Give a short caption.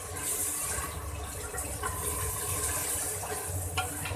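Mutton with onions, herbs and yogurt frying in oil in an aluminium pressure cooker.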